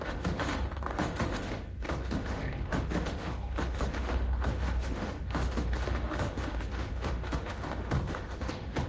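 Bare feet tapping and thudding on foam floor mats in a quick footwork drill, two steps and a knee lift repeated over and over: a fast, irregular run of soft taps.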